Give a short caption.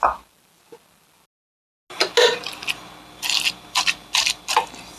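Garlic cloves, candlenuts and ginger being crushed and ground with a pestle in a stone mortar: scattered short knocks and crunches with quiet gaps between them.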